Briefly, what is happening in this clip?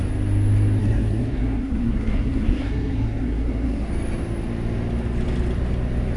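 Metroline bus DE1150 under way, heard from inside the passenger saloon: a steady engine and road rumble whose engine note shifts in pitch a few times as the bus changes speed.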